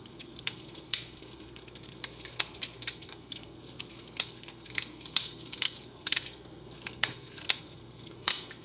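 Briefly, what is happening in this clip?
A Pembroke Welsh Corgi chewing a beef tendon treat.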